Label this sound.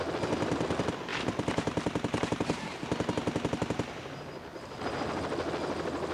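helicopter, machine gun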